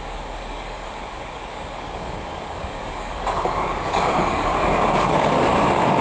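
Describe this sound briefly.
Southern electric multiple unit running past along the platform.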